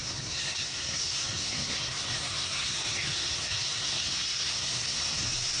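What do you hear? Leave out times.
King fish (surmai) steaks shallow-frying in hot oil in a cast-iron skillet: a steady, dense sizzle.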